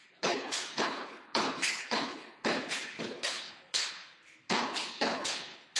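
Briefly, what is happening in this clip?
Step dancing: sharp foot stomps on a wooden floor mixed with hand claps, hit in quick rhythmic patterns of several beats with short breaks between phrases.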